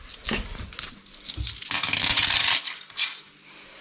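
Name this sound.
coins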